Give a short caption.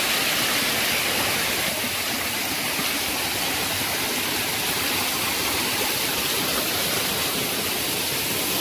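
Shallow rocky stream running over boulders.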